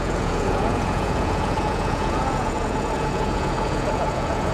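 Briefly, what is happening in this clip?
A heavy truck's diesel engine runs steadily as the truck moves on timber planking. The sound changes abruptly a few times.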